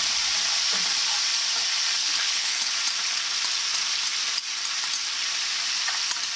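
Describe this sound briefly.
Chopped garlic sizzling steadily in hot olive oil in a skillet, with light scraping clicks of a fork stirring it.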